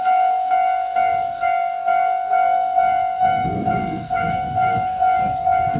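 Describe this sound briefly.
Railway level-crossing alarm ringing.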